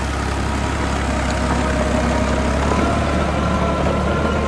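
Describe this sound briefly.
Diesel farm tractor engine running steadily under load while it pulls a rotary tiller through dry soil. Steady higher tones sit above the engine's low drone.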